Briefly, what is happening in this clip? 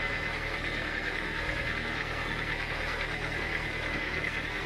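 Band sawmill cutting through a large block of teak: a steady high whine from the blade and machine over the hiss of the cut.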